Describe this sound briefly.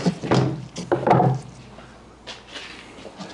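A few sharp, irregularly spaced knocks on a wooden stretching board: a hammer tacking nails through a beaver hide into the board.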